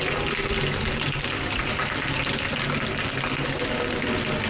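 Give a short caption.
Fish pieces deep-frying in hot oil in an iron wok: a steady sizzle with many small crackling pops.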